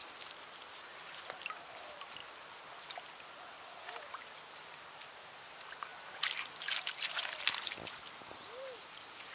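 Small dog wading and splashing in shallow river water at the bank. There is a run of quick wet splashes and clicks about six seconds in that lasts a second or two, and only faint sounds before it.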